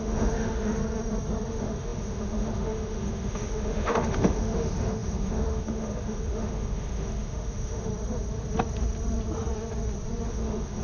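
A swarm of stingless bees buzzing steadily around their opened nest, with a couple of short knocks about three and a half and eight and a half seconds in.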